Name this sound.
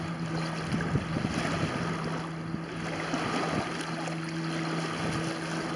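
lake waves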